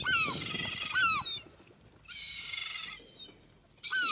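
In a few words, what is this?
gull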